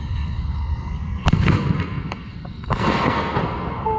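Firework mortar fired from a tube glued to a riot shield: two sharp bangs about a second and a half apart, the shell launching and then bursting, each followed by a crackling hiss that fades out.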